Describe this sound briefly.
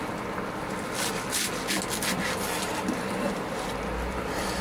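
Kitchen knife cutting through a bunch of garlic chives on a wooden cutting board.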